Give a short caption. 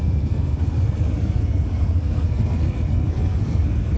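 Large V-twin motorcycle engine idling steadily, a deep, even low-pitched sound with no revving.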